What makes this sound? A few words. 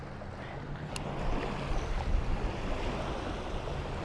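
lake waves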